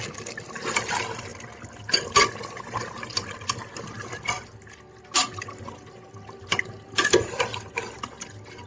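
Mutton pieces sizzling in oil in an open pressure cooker while being stirred, with a metal spoon clinking and scraping against the pot's sides at irregular intervals. This is the frying (bhuna) stage after the meat has been pressure-cooked tender.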